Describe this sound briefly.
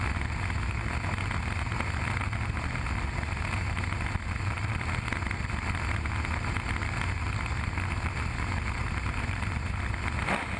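A drag-racing funny car's supercharged V8 engine running, heard from inside the cockpit.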